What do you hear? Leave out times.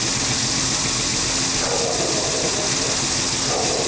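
Model elbow steam engine running steadily in reverse, a fast, even mechanical beat.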